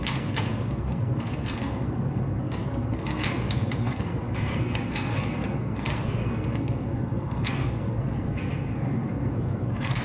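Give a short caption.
Rubik's cube being solved by hand: its plastic layers turning with quick, irregular clicks, over a steady low hum.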